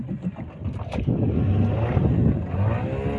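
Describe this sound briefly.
Outboard motor of a small wooden fishing boat running steadily with a fast pulsing drone.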